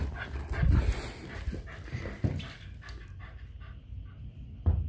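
A beagle mouthing and nosing a tennis ball, with many short chewing clicks and scuffs, then panting. Two dull thumps, about a second in and near the end.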